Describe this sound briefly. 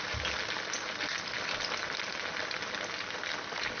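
Hot oil sizzling in a frying pan, a steady hiss with many small pops.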